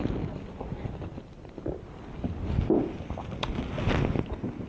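Scattered table-top handling sounds: a plastic water bottle being put down and fingers working food on a plate, with short knocks and clicks, the sharpest about three seconds in.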